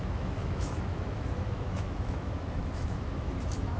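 Steady outdoor background noise, heaviest in a low rumble, with about six brief, faint, high-pitched ticks scattered through it.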